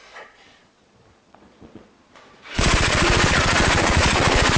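Rapid automatic fire for a Nerf Rhino-Fire blaster, heard as loud machine-gun fire: a fast, even rattle of shots that starts suddenly about three seconds in, after a few faint clicks.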